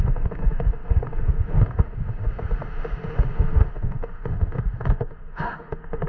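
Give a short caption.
Mountain bike descending a rough dirt trail: a dense, irregular rattle and clatter of the frame and parts over bumps and rocks, with rushing wind noise on the camera microphone.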